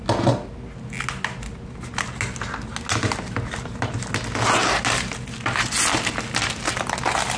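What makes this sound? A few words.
plastic wrap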